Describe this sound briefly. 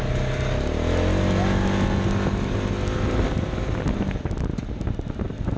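Side-by-side UTV engine running steadily as the machine drives along a dirt track, over rumble and wind noise on the camera.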